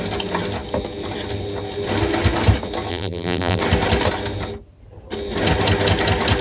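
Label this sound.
sewing machine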